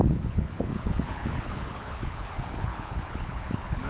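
Wind gusting on the microphone, with leaves rustling in the tree overhead; a stronger gust comes just after the start.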